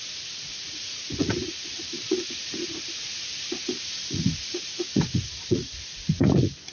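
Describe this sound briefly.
Irregular dull wooden knocks and thumps of lumber being handled and set against a timber floor frame. They come scattered.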